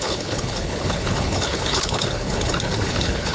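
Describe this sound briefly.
A car driving slowly along a rutted dirt road, heard from inside the cabin. A steady low rumble runs under frequent knocks and rattles as the car bumps over the ruts.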